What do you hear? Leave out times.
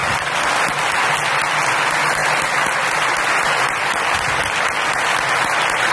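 A hall audience applauding.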